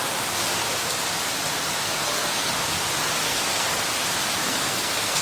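Heavy rain pouring steadily onto a wet street, a continuous even hiss, with a single brief tick about five seconds in.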